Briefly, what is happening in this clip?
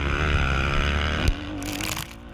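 Kawasaki KX250F motocross bike's single-cylinder four-stroke engine, heard onboard, revving up and down over and over as the rider opens and closes the throttle through the turns and straights.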